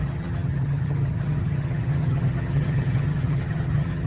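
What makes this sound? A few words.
vehicle engine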